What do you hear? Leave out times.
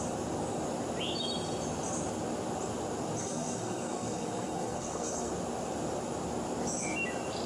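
Outdoor ambience.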